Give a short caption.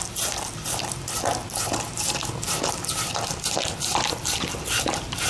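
Dog licking honey off a wooden cutting board.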